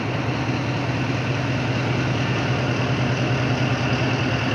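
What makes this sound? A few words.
locomotive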